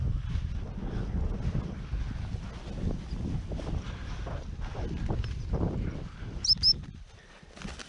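Footsteps swishing through tall dry grass, with wind buffeting the microphone. Just before the end there are two short high-pitched chirps in quick succession, and then the walking stops.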